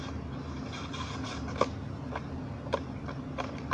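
Handling noise of a phone camera being adjusted: a few light clicks and rubbing, over a steady low hum.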